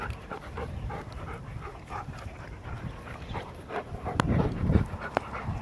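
A goldendoodle and a Bernese mountain dog puppy play-fighting, with panting and short scuffling noises throughout. It grows louder about four seconds in, where two sharp clicks stand out.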